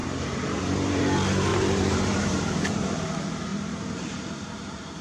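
A motor vehicle's engine passing by, growing louder over the first two seconds and then fading away, with one sharp click near the middle.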